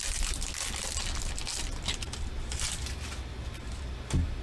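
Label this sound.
booster pack wrapper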